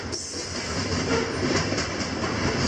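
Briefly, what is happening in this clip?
A loaded coal train's hopper cars rolling past close by: a heavy, steady rumble and rattle of steel wheels on the rails.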